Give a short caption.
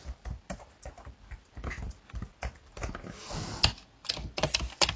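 Fingers typing on a computer keyboard, first on a laptop's flat chiclet keys.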